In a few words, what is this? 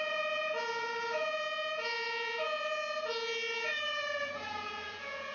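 siren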